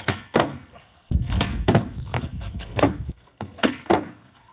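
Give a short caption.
Skateboard ollies on a wooden deck.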